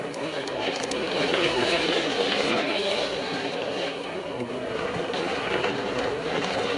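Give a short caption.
Wind rushing over a goggle-mounted camera's microphone during a downhill ski run through deep fresh powder, mixed with the hiss of the skis in the snow.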